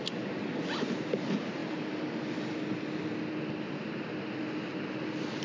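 Shimano Aldebaran BFS baitcasting reel being cranked to retrieve a lure: a steady whir that comes in about two seconds in. Wind noise on the microphone and water lapping at the kayak run underneath.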